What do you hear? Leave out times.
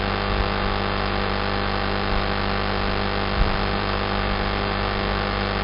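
Steady electrical mains hum.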